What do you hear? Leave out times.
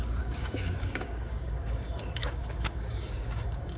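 Metal hand tools clinking and rattling.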